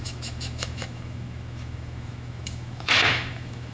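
A precision screwdriver turning the bottom screws of an iPhone gives a quick run of faint clicks, about six a second. About three seconds in comes one sharp knock that rings briefly and dies away.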